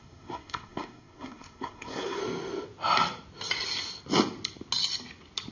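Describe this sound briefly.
Close-miked eating.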